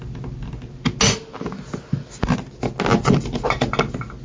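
Unloaded Glock 19 Gen 5 pistol dry-fired: one sharp click about a second in as the trigger breaks and releases the striker, then a run of smaller clicks and rattles as the slide is worked by hand to reset the trigger.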